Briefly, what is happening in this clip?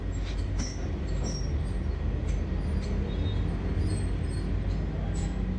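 A metal lathe running steadily with a low hum while its cutting tool turns an engine valve, with scattered brief high-pitched squeaks and several sharp clicks of tool on metal.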